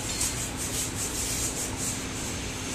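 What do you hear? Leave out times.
Metal rubbing and scraping as the gears of a tractor's planetary gear set are worked by hand in their housing.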